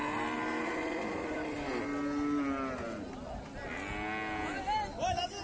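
Cattle mooing: one long, drawn-out moo for about three seconds, then a second, shorter moo about four seconds in.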